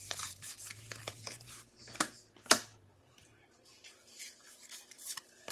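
Baseball trading cards handled by hand: cards rustling and sliding against each other and being tapped down onto a stack, with two sharper taps about two and three seconds in.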